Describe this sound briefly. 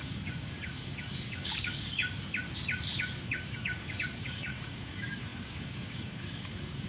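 Lakeside ambience: insects keep up a steady high-pitched buzzing under a low steady background noise.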